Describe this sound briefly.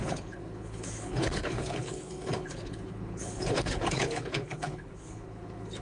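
John Deere 310SE backhoe's diesel engine running steadily under load as the bucket chews through the roots of a large maple stump. Repeated sharp cracks and knocks come from the bucket striking and breaking roots and wood.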